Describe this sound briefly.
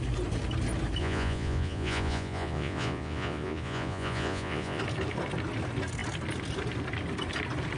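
Progear electric trike with a 36 V front hub motor riding along the trail towing a homemade camper: a steady mechanical whirr and low hum with many small clicks and rattles.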